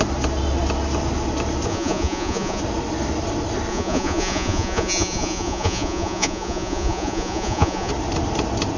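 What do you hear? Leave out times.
Long kitchen knife rapidly chopping onions on a chopping block: a quick, uneven run of sharp knocks throughout, over a steady low rumble of background noise.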